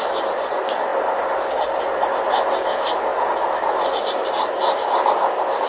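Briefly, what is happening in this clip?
A pen scratching on paper in quick, repeated shading strokes, with a faint steady hum underneath.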